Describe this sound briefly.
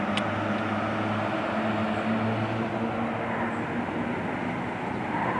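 Distant drone of a formation of Pilatus PC-7 turboprop trainers.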